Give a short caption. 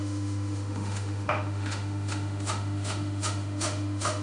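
Kitchen knife chopping fresh parsley on a wooden cutting board.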